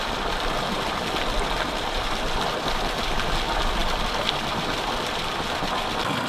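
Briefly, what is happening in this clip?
Generator engine running steadily, powering the lights.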